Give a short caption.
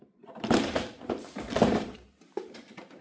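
Hard plastic knocks, clatters and scrapes as a cordless lawn mower's parts are handled and fitted.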